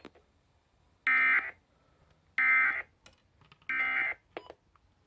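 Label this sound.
EAS alert tone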